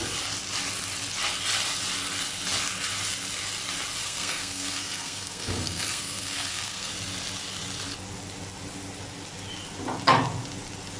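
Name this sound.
frying food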